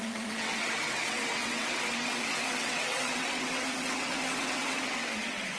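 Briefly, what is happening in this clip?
Dodge Viper V10 with side-exit exhaust pipes making a dyno pull on the rollers. It runs loud under load.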